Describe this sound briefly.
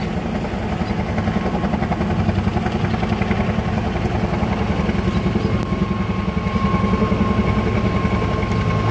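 Firefighting helicopter's rotor beating steadily in a low hover as it fills a water bucket slung beneath it.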